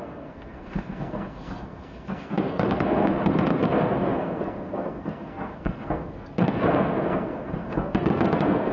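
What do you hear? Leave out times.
Aerial fireworks display.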